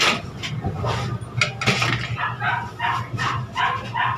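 A dog barking repeatedly in a quick run of short barks, about three a second, starting about one and a half seconds in. A single loud knock comes right at the start.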